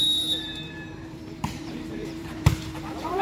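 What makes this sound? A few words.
volleyball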